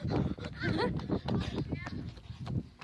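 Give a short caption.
Someone running hard with a phone in hand: quick footsteps, heavy breathing and the phone knocking and rubbing against the hand.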